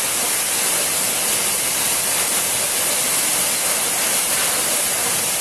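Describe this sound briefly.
Compressed-air blow gun hissing steadily as it blows washing petrol out of a magneto-type lathe spindle ball bearing.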